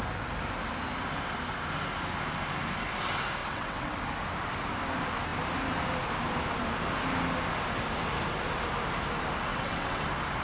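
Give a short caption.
Diesel engine of a LiuGong 930E tracked excavator running steadily while it digs and loads soil into a tractor-drawn trailer, a continuous low engine hum with no speech.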